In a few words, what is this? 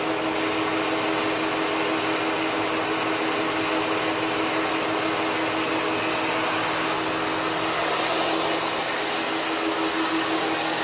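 thickness planer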